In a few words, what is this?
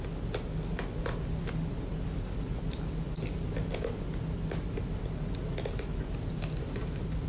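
clicks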